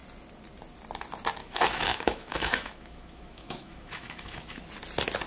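Plastic bubble mailer crinkling and tearing as it is pulled open by hand, in short bursts, busiest from about one to three seconds in, with a few more near the end.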